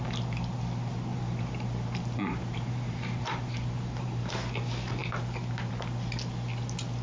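Close-miked chewing of a bite of falafel, with a few short, sharp clicks and mouth sounds spread through it, over a steady low hum.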